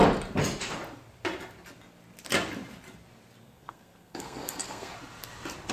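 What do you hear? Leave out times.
Scattered knocks and clicks from a circuit board and its sheet-metal housing being handled on a workbench while a connector is desoldered.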